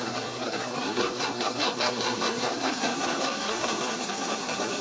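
Drill press running and boring slowly through a wooden handle blank with a long 7 mm brad-point bit: a steady motor hum with a fast, even ticking as the bit cuts. The deep hole is making the bit and wood run hot enough to smell.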